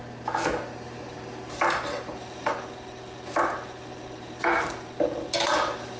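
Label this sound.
knife chopping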